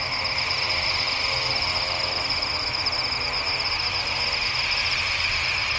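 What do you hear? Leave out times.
A chorus of night insects, crickets, trilling steadily and high-pitched over a low steady rumble.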